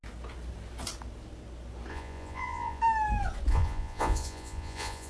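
Domestic cat giving two short meows about half a second apart, each sliding down in pitch, with a few faint knocks around them.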